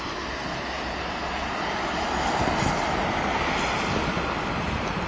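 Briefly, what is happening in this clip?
Boeing 737's CFM56 turbofan engines on landing approach.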